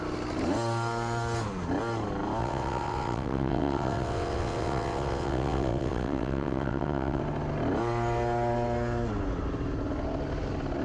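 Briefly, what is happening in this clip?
Dirt bike engine revving up and falling back over and over as it is ridden on a trail.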